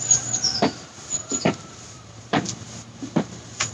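Footsteps on gravel from marching in place, a handful of short separate crunches at uneven spacing. Faint high bird chirps sound over them.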